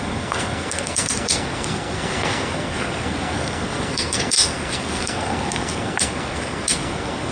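Sharp clicks and taps of fibreglass quadcopter frame plates and arms knocking together as they are handled and fitted, a handful of separate clicks, the loudest about four and a half seconds in.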